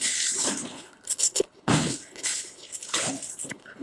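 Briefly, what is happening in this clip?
Cordless mini blind being handled and pulled down.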